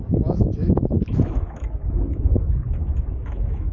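Wind rumbling on the microphone aboard a small boat at sea, a steady low buffeting, with a few short bits of voice in the first second and a half.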